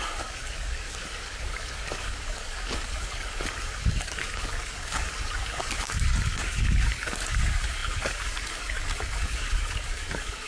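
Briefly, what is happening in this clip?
A small mountain stream trickling steadily, with footsteps crunching over stones and leaf litter.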